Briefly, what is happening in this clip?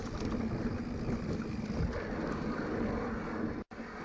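Riding noise of a Cannondale Moterra 2 electric mountain bike on dirt singletrack: tyres rolling and rattling over the trail with wind buffeting the camera microphone, over a steady low hum.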